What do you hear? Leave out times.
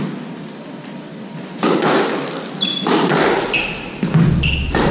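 Squash rally: a squash ball struck by rackets and smacking off the court walls, in quick irregular hits, with players' shoes squeaking on the wooden floor and their footfalls.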